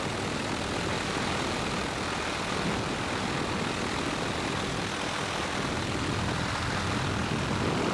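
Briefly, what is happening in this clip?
Helicopter engine and rotor noise heard from inside the cabin in flight: a loud, steady rush.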